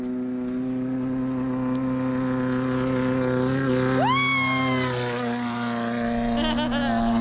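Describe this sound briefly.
Engine of an off-road race buggy approaching, growing steadily louder.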